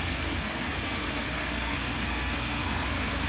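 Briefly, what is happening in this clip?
Large vertical band sawmill running and ripping lengthwise through a log: a steady, loud mechanical noise of the blade cutting wood over a low motor hum.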